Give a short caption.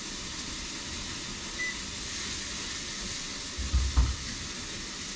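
Steady indoor background hum.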